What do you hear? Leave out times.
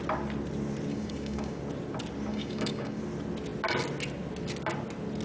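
Scattered light clicks and taps of a faucet's braided supply hose and its metal and plastic fittings being unscrewed and handled.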